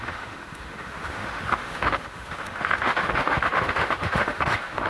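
Off-road 4x4 driving over sand dunes, heard from its open back: engine and road noise with irregular knocks and rattles as it jolts, getting louder about three seconds in.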